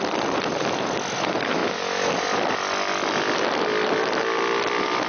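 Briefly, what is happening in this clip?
Scooter riding at speed, its engine running under a steady rush of wind on the microphone. Late on the wind eases a little and the engine's note comes through, rising and falling in pitch.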